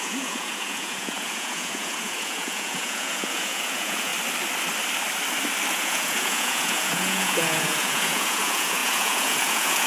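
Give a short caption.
Fountain jets splashing into a basin.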